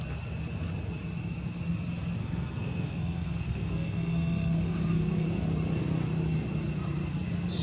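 A steady low engine-like drone that grows slightly louder, with constant high-pitched whining tones above it.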